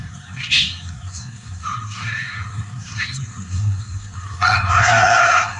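A rooster crowing near the end, one long call with a shorter tail; a few brief, fainter calls come before it.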